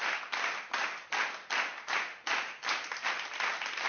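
A group clapping together in a steady rhythm, about two and a half claps a second, loosening into general applause near the end.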